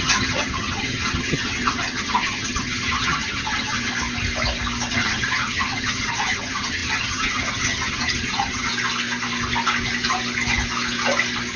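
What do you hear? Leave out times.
Aquarium water circulation: a steady trickling and splashing of filter flow at the water surface, over a faint constant pump hum.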